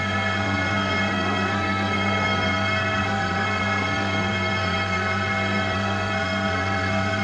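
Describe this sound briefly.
Steady electrical hum on the audio line, a low buzz with a long row of even overtones reaching high up, unchanging throughout.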